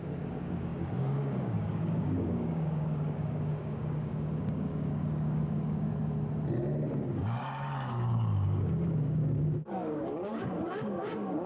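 Ferrari F12 Berlinetta's 6.3-litre V12 through an aftermarket iPE exhaust. It drives past at low speed with a steady engine note and gives a short burst of throttle about seven and a half seconds in. Then, standing still, it is revved repeatedly, the pitch rising and falling, with sharp pops and crackles from the exhaust.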